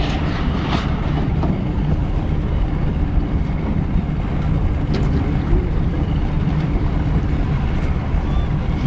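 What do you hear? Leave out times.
Steady low rumble of wind on the microphone together with a boat's motor running.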